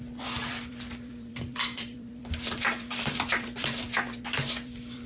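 Playing cards being gathered up and dealt onto a felt blackjack table: a run of quick soft snaps, slides and taps, mostly between one and a half and four and a half seconds in, over a faint steady hum.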